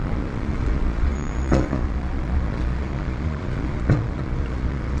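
Steady road-traffic rumble, with two sharp clicks about one and a half and three and a half seconds in.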